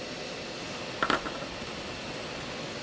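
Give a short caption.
858D hot air rework station blowing a steady airy hiss at full airflow, with three sharp, light clicks.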